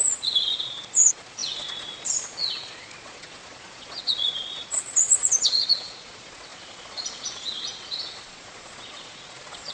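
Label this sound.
bird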